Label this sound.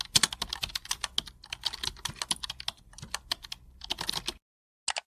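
keyboard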